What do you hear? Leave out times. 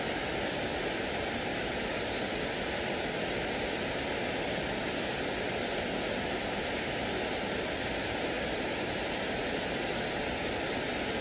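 Steady, unchanging noise, like pink or white noise, with no drops, clicks or rhythm: a sleep-aid hiss played to soothe a baby.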